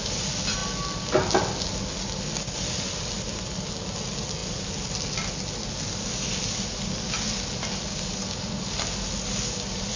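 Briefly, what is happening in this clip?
Seafood sizzling on a teppanyaki iron griddle, with a steady hiss and metal spatulas scraping and tapping the plate.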